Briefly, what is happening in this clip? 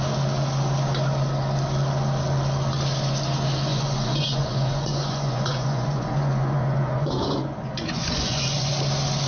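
Metal spatula scraping and clinking in a carbon-steel wok as a stir-fry is scooped out onto a plate, over the steady hum of a wok range.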